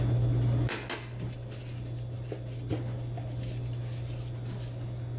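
A metal spoon clinking sharply twice against hard kitchen surfaces about a second in, followed by a couple of faint ticks. Under it runs a low steady hum that drops in level at the first clink.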